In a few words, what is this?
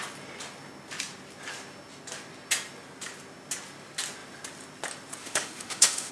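footsteps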